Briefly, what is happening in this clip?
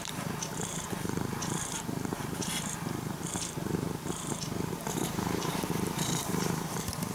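An orange-and-white cat purring steadily, close up. A few clicks and rustles come through.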